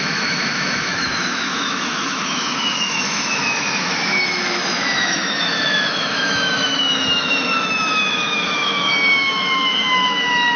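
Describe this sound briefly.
Turbomeca Turmo C6 turboshaft engine running loud and steady, a high turbine whine over a rushing noise.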